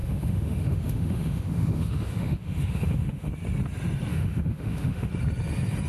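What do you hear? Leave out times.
Wind buffeting the microphone and the low rumble of an Evolve electric all-terrain skateboard's tyres rolling on tarmac.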